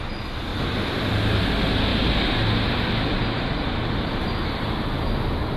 Guangfu Rd., 三義鄉廣盛村 - Under the highway
Under the highway, Traffic sound